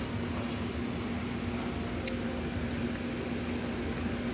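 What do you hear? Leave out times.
Steady mechanical hum and rushing room noise, with a few light clicks of utensils on dishes.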